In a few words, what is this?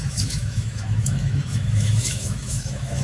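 dry leaves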